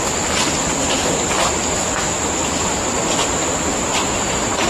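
Forest insects keeping up a steady high-pitched drone, with a few soft footsteps about a second apart.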